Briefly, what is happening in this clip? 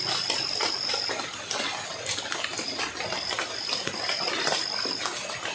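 An animal's high-pitched steady call, coming and going in several bouts, over the even hiss of fast-flowing floodwater, with scattered light clicks.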